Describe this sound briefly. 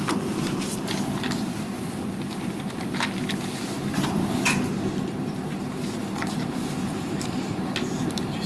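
Indistinct low murmured talk and a steady low room rumble, with scattered clicks and rustles of papers being handled.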